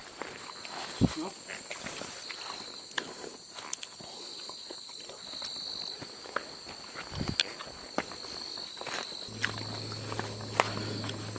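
Footsteps on a rocky, leaf-strewn forest trail, scattered scuffs and clicks, under a steady high-pitched night insect chorus. A low steady hum joins about nine and a half seconds in.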